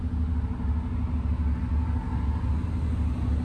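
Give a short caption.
Steady low rumble and hum of a cruise ferry's machinery heard on its open deck at sea.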